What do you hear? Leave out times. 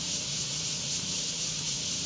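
Steady, loud high-pitched chorus of cicadas in the surrounding trees, unbroken throughout, with a faint low hum underneath.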